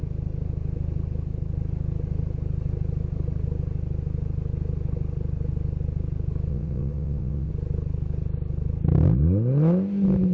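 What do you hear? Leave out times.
Exhaust of a Nissan Note NISMO S (E12) 1.6-litre four-cylinder through a Kakimoto Kai Class KR aftermarket sports muffler, idling steadily.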